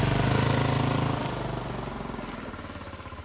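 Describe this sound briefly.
Motor scooter engine running as the scooter rides past on a dirt track.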